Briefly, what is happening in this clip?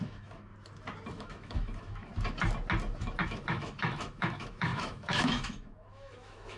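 Scattered metal knocks and clanks of tools and a manual gearbox being pried loose and lowered on a jack under a car.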